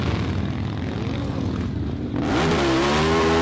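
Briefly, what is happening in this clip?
Motorcycle engine running at low revs.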